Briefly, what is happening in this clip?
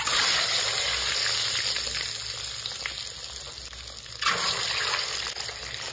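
Boiled eggs sizzling as they fry in hot oil in a kadhai.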